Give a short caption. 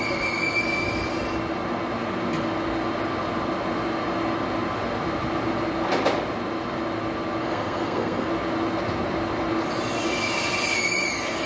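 A metal lathe runs with a steady hum as it turns a fountain-nozzle part.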